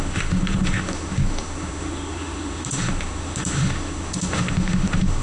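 Irregular, scattered clicking of a computer mouse and keyboard keys as a Blender user works a keyboard shortcut (Alt+S) and drags vertices.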